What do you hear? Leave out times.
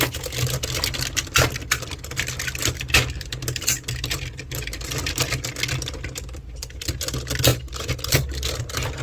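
Plastic parts of a Tobot transforming robot toy being handled: irregular clicks, taps and clatter as panels and joints are rotated, folded and snapped into place.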